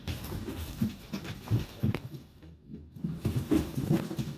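Dogs play fighting: panting in irregular bursts, with a sharp click about two seconds in, a brief lull just before three seconds, and the loudest bursts near the end.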